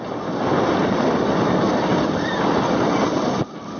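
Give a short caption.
Loud rush of wind over the microphone mixed with the rumble of a Bolliger & Mabillard flying roller coaster train running at speed.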